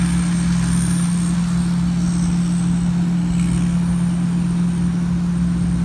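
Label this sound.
combine harvester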